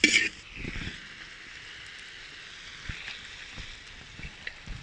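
A metal slotted spoon scrapes and clicks against a metal cooking pot a few times at the start, then a faint sizzle fades. A few soft low knocks follow as the pot is lifted off the wood fire and handled.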